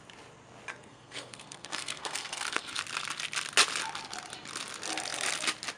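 Thin plastic parts bag crinkling as hands handle it and open it to take out new oil seals, with one sharper, louder crackle a little past halfway.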